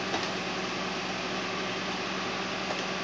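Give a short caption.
Valtra Valmet 6800 tractor's diesel engine running at a steady speed while it powers the hydraulic log-loading crane, with a few short light knocks scattered through.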